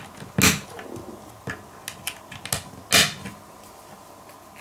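K'nex plastic rods snapping into a round connector: two sharp clicks, about half a second in and about three seconds in, with lighter ticks of plastic pieces handled on a wooden table between them.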